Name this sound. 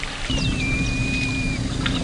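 elephant splashing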